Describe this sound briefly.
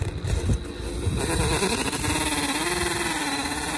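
DeWalt brushless cordless drill spinning a Roto Digger garden auger down into gravelly soil to bore a post hole.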